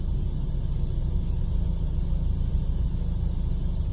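Steady low rumble of background noise with no other event standing out.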